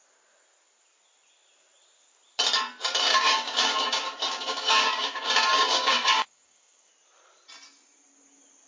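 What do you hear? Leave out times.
Shrine bell (suzu) shaken by its rope.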